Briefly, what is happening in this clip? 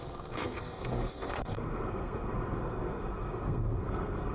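Loud road and traffic noise.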